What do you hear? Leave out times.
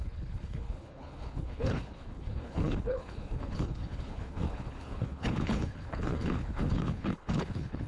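Mountain bike ridden over a rough, stony track.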